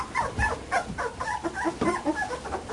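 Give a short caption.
Newborn Greater Swiss Mountain Dog puppies squeaking and whimpering.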